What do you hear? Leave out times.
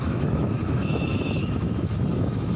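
Cabin noise of a moving road vehicle: a steady engine and road rumble.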